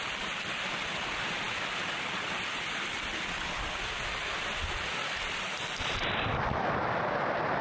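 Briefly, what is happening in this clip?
Loud, steady rushing of a waterfall close to the microphone, with low rumbling gusts and a few sharp knocks.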